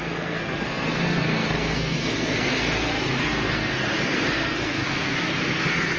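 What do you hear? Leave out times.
Street traffic: a motor vehicle's engine running close by with a steady low hum.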